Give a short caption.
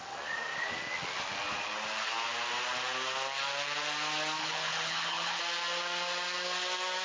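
T-Motor U13 (100kV) brushless motor driving a 29x9.5 three-blade carbon propeller, spooling up to full throttle.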